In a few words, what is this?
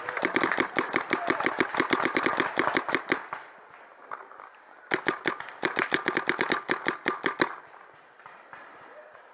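paintball marker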